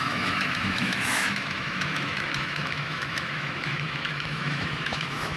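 A model railroad locomotive running on the layout: a steady motor hum with a patter of small wheel and rail clicks. A brief hiss about one and a half seconds in.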